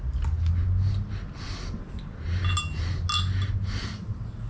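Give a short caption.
Small steel clamp parts and a lathe steady rest being handled and set on a milling machine table: a run of light metal clinks and taps, some ringing briefly, with scraping handling noise.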